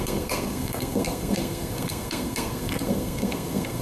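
8 mm open-end wrench clicking against the hose fitting screw of a Magura MT6 hydraulic brake lever as the screw is tightened to crush the olive and seat the brake hose. The clicks are faint, small and irregular.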